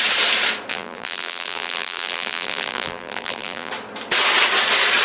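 Aluminium foil crinkling and crackling as it is pressed down and crimped over the rim of a cooking pot to seal it for dum. It comes in bursts, quieter in the middle and loud again near the end.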